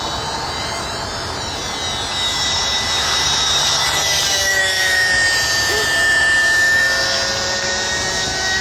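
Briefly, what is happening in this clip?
Electric motor and propeller of a Champ S+ micro RC airplane whining in flight overhead.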